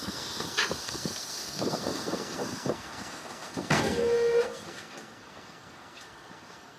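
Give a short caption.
Semi-trailer tandem axle slide moving under the trailer, with repeated metallic clanks and knocks.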